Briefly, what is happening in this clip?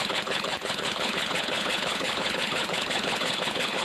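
A 12 HP Lister-type single-cylinder diesel engine running steadily with a fast, even firing beat, belt-driving a 2.5 kVA generator.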